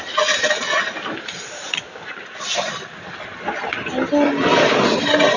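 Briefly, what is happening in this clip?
Grain being raked and swept across a concrete drying floor: repeated short scraping rattles.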